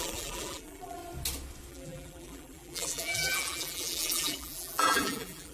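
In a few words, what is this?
pouring water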